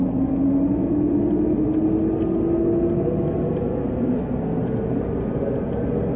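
Interior running sound of a JR West 207 series electric train, its traction motor whine rising slowly in pitch as the train gathers speed over a steady rumble of wheels on rail.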